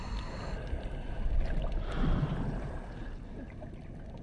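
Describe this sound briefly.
A diver breathing underwater, heard close to the camera.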